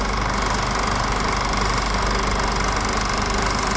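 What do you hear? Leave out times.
Steady engine and road noise inside the cabin of a moving car, an even drone that does not change.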